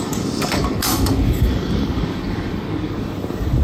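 Sliding glass door with a stainless-steel handle being opened: a sharp click about a second in, then a low rumble near the end.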